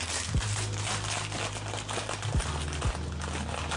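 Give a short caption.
Crinkly plastic packaging rustling and crinkling as it is handled, in many short irregular strokes with a few light clicks, over a low steady hum.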